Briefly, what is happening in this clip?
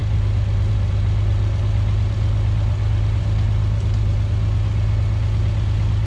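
Oliver 1850 tractor engine running steadily at idle.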